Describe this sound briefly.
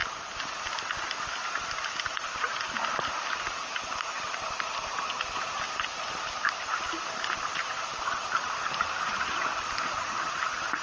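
Underwater ambience picked up by a camera held below the surface over a coral reef.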